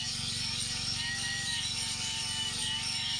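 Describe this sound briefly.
Ryobi angle grinder with an abrasive disc grinding old paint and rust off a steel tube: a steady, high motor whine that wavers slightly in pitch as the disc bears on the metal.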